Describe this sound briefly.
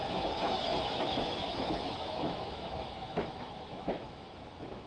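BR Standard Class 5 steam locomotive and its coaches passing alongside: a rumble that builds and fades.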